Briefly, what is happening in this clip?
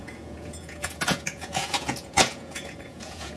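Rolling pizza cutter slicing through a thin, baked frozen-pizza crust on a wooden pizza peel: quiet.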